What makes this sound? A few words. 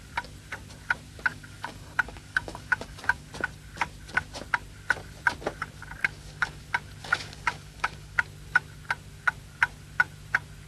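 clock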